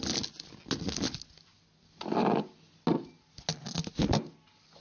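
Handling noise from a handheld phone camera: a string of sharp knocks and rubbing as fingers and a cotton T-shirt brush against it, densest between about three and four and a half seconds.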